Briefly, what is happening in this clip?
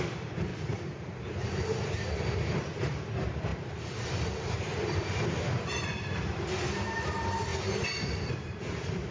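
Covered hopper cars of a freight train rolling past close by: a steady rumble of steel wheels on rail, with repeated clicks as the wheelsets cross rail joints and short high-pitched wheel squeals now and then.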